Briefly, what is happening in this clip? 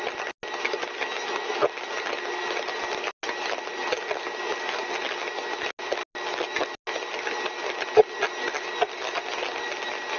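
A single-stage rotor-and-stator lab compressor rig running steadily at full design speed. It gives a continuous whirring noise with a thin steady high whine, and the sound cuts out for an instant several times.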